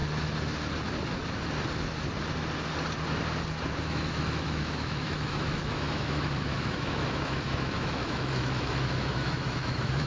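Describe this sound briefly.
Honda CB1100EX's air-cooled inline-four running at low, steady revs at slow riding speed, heard from the bike itself with wind and road noise.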